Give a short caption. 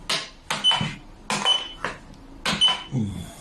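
Xiangqi pieces clacking down on the board as moves are played quickly: sharp clacks in clusters of two or three, some with a brief high ring.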